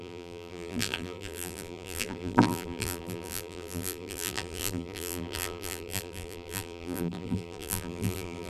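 Toothbrush bristles scrubbing the plastic mesh basket of a front-load washer's drain pump filter, which is clogged with lint and hair. The scrubbing starts about half a second in as quick, irregular scratchy strokes.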